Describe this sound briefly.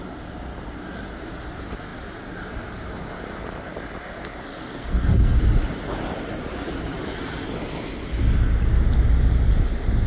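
Wind buffeting the microphone on an open ferry deck.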